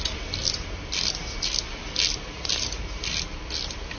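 Spinning fishing reel being cranked by hand, its gears and rotor giving a short rasp about twice a second.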